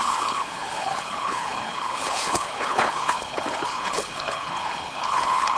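A chorus of many sandhill cranes calling, the overlapping calls swelling near the end. A few sharp clicks and some rustling come in around the middle.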